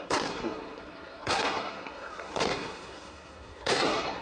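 A 60-shot sky shot firework cake firing its shells one after another: four sharp bangs about a second apart, each with a fading tail.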